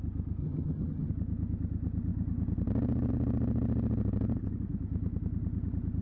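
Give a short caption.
Triumph Scrambler 1200 XC's parallel-twin engine running on the move, its revs rising and falling a few times.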